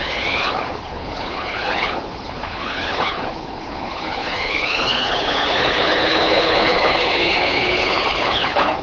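Nikko Lazer 3 radio-controlled toy car's electric motor and gears whining as it drives over a concrete floor, the pitch rising and falling with the throttle. A short knock near the end.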